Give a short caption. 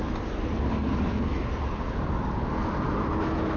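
Bicycle riding noise.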